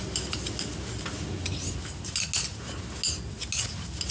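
Metal knitting needles clicking and tapping against each other as stitches are knitted and purled in 1x1 rib: faint, irregular clicks, with a couple of louder ones around the middle.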